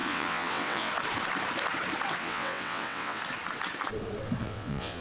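Arena crowd applauding at the end of a rally, a dense patter of many hands clapping; it cuts off about four seconds in.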